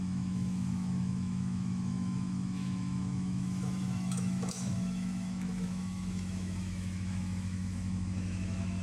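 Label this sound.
test machine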